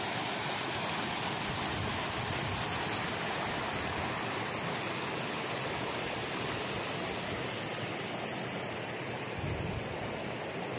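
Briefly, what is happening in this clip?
Steady rushing water of a brook running full after heavy rain.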